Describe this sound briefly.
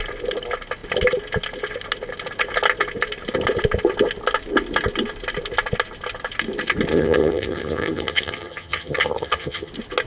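Underwater sound heard through a camera's waterproof housing.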